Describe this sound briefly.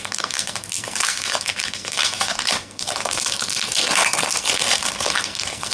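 Pokémon trading-card booster pack's foil wrapper crinkling and tearing as it is opened by hand, in dense irregular crackles.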